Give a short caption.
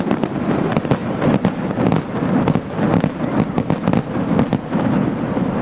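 Aerial firework shells bursting in a dense, unbroken barrage of bangs, one on top of the next.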